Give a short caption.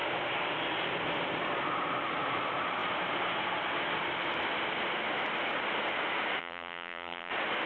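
Keisei AE-series Skyliner train passing through the station at speed: a loud, steady rush of wheels on rail and air.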